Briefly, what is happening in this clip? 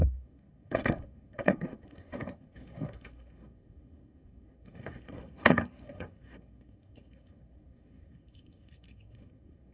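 Handling noises from a die-cast toy car and its cardboard and plastic packaging.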